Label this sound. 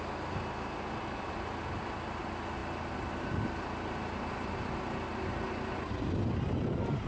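wheel loader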